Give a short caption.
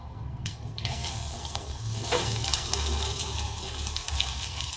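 Sliced onions hitting hot oil in an aluminium pressure cooker and sizzling over fried mustard seeds, chana dal and fennel.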